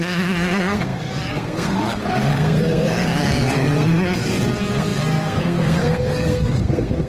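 Several motocross dirt bikes' engines revving as they ride past, the pitch rising and falling with the throttle.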